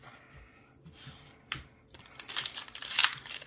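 Foil trading-card booster pack wrapper crinkling as it is handled and torn open. The crinkling starts about halfway in and grows louder, after a quiet stretch with a single short click.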